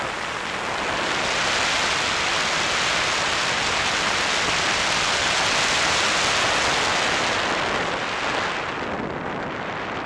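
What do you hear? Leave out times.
Loud rushing wind on the microphone of a camera riding on an FPV model plane in flight.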